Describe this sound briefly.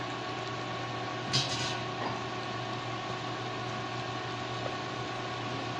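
Steady hum of an electric fan motor.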